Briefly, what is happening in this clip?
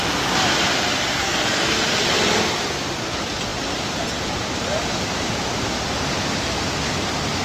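Swollen mountain river in flood, its muddy water rushing loudly and steadily over boulders, with a vehicle engine running faintly beneath it.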